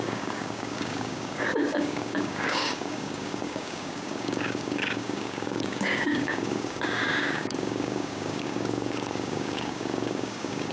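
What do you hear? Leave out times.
Domestic cat purring steadily at close range while grooming its paw.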